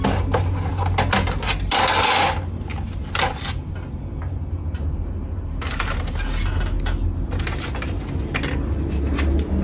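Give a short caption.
Prismacolor coloured pencils clicking and clattering against their metal tins as they are handled and picked out.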